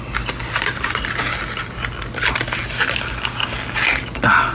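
Small box and packaging rustling and crinkling as it is handled while a yo-yo is worked out of it, with a sharp click about four seconds in.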